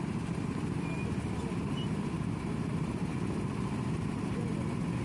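Small petrol go-kart engines running steadily, a dense rough low rumble with no revving.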